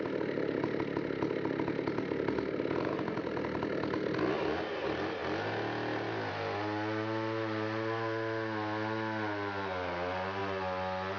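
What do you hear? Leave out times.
McCulloch 440 two-stroke chainsaw running loud, its pitch sweeping up and down as the throttle is worked.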